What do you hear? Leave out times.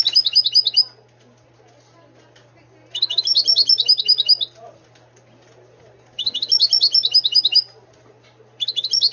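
Caged European goldfinch (Moroccan type) singing in short repeated phrases.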